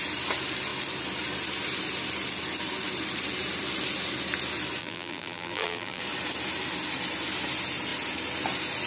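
Cauliflower and peas sizzling in oil in a frying pan, stirred with a metal slotted spoon that now and then scrapes and taps the pan, with one sharp knock about five and a half seconds in.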